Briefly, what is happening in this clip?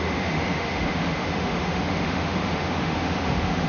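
Grow-room ventilation fans running: a steady whoosh of moving air with a low hum and a faint high whine over it.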